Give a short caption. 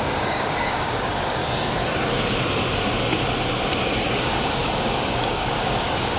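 Newly replaced blower motor in a free-return air handler running steadily with the access door off: a constant rush of air from the squirrel-cage fan over a low hum. It runs smoothly, with no rubbing or grinding.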